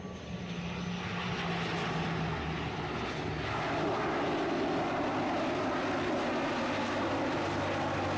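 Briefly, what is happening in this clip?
ATR 72-600 twin-turboprop airliner landing.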